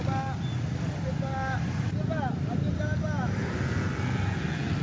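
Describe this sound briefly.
Busy road traffic at close range: a steady low drone of motor scooter and car engines passing by, with people's voices talking over it.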